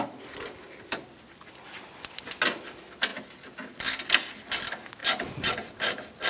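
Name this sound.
screwdriver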